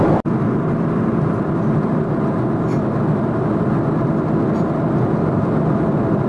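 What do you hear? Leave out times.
Steady cabin drone of a Boeing 777-300ER in flight: engine hum and airflow noise heard inside the cabin.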